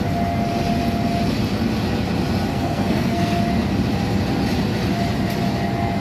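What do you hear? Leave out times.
CC 206 diesel-electric locomotive passing close by on a shunting move with its coaches.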